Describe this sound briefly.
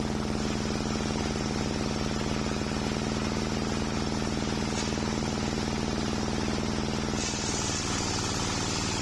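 Large homemade table circular saw running with a steady, loud hum, sawing a waru (sea hibiscus) log.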